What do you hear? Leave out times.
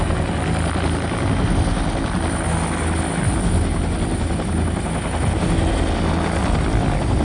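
Helicopter flying with its rotor and turbine running steadily.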